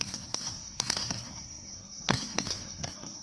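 Small toy fireworks going off: irregular sharp pops and crackles, the loudest about two seconds in.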